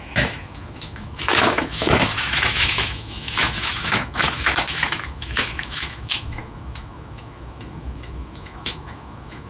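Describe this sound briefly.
Clear sticky tape pulled off the roll and torn in several short ripping bursts.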